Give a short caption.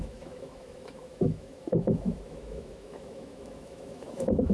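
Wooden canoe being poled along, with knocks and thuds on the hull in several clusters.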